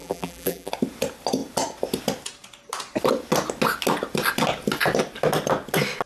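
A plastic glue bottle squeezed out over a plastic mixing bowl: many light, irregular clicks and taps of handled plastic, with one short squeak late on.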